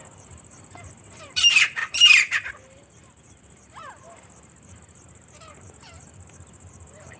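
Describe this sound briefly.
Grey francolins (teetar) calling.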